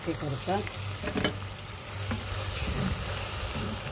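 Wooden spatula stirring sliced onions and tomatoes in an aluminium pressure cooker pot, with a few light scrapes about one and a half seconds in over a steady hiss.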